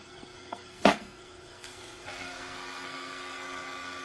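Honeywell IQ Force gas monitor being pushed into its IQ Force dock: a light click at the start, then a sharp click about a second in as it seats. A little past two seconds a steady electrical hum sets in as the dock connects to the monitor.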